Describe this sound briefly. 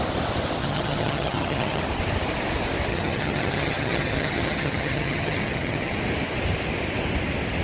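Steady rush of water.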